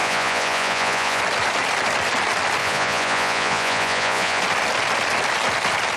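Audience applauding steadily, cutting off abruptly just before the end.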